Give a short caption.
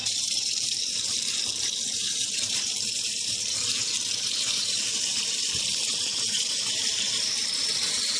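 Tap water running in a steady stream into a stainless steel pot of chicken skins, filling the pot.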